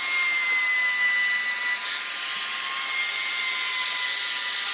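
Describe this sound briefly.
Compact trim router running at full speed with a steady high whine, routing shallow freehand grooves into wood. Its pitch dips briefly several times as the bit bites into the cut.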